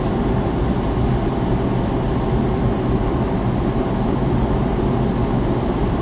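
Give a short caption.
Steady cabin noise of a McDonnell Douglas DC-9-51 airliner in flight, heard from a forward window seat: a constant low rush of airflow and the rear-mounted Pratt & Whitney JT8D turbofans, with a thin high tone held steady over it.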